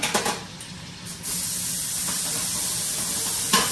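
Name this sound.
frying food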